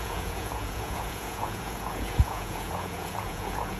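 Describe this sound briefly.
Thick, reduced sorrel sauce bubbling in a saucepan as a wooden spoon stirs it.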